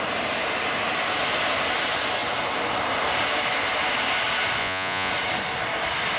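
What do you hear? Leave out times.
Turbofan engines of a twin-engine regional jet airliner running on the runway, with a steady high whine over the engine rush.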